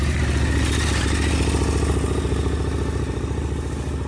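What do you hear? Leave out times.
A motorcycle passing on the road.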